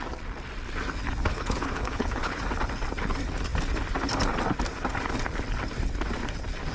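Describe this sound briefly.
Mountain bike descending a dirt singletrack at speed, picked up by a rider-mounted camera: a steady rush of wind and tyre rumble on the microphone, with frequent rattles and knocks from the bike over the rough trail.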